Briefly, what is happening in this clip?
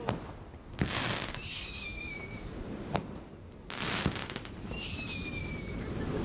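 Aerial fireworks display: a rapid, irregular series of sharp bangs from shells bursting, with stretches of crackling and several high whistles falling in pitch.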